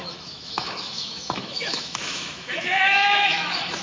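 Cricket ball bouncing on the asphalt and struck by the bat: two sharp knocks about three quarters of a second apart, followed by a long, high-pitched shout from a player as the batsmen run.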